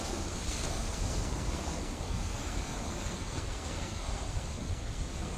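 Sea waves washing steadily, mixed with wind buffeting the microphone as a low rumble.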